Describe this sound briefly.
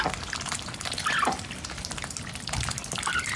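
Ducks dabbling and splashing in shallow rain puddles.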